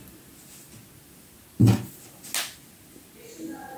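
Handling noise in a quiet room: a single soft thump about two seconds in, then a brief sharp click just after.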